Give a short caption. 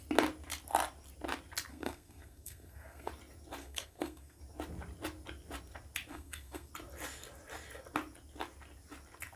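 Close-miked eating of rice and curry by hand: chewing, wet mouth smacks and sticky clicks of lips and fingers, coming in clusters.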